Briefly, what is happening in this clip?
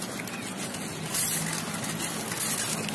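A child's small tricycle rolling over brick paving as it is pedalled.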